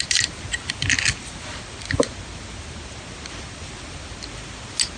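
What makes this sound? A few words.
padlock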